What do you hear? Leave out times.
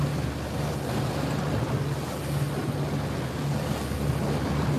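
A boat's motor running steadily under way, a constant low hum, with wind buffeting the microphone and water washing past the hull.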